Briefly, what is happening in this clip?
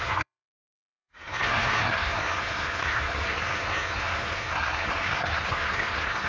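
Water trickling and splashing steadily down a small stacked-stone backyard waterfall.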